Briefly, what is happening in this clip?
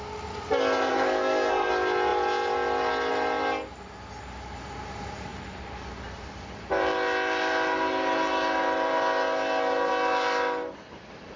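Diesel freight locomotive's air horn sounding two long blasts.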